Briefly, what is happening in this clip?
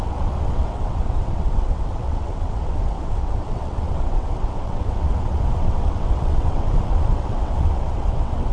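Wind buffeting the camera's microphone during a tandem paraglider flight: a loud, steady low rumble that swells and eases with the gusts.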